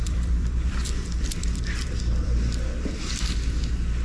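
Steady low rumble of background noise with a few faint, light metallic clicks from a diamond-set link bracelet moving on the wrist.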